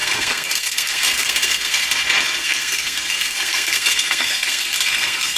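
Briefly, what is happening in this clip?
Power metalworking on steel, throwing sparks.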